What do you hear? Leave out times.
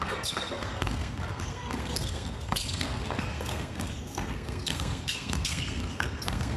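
Basketballs bouncing on a wooden gym floor in a large hall, many separate bounces, with footfalls and a few short high squeaks of shoes on the floor.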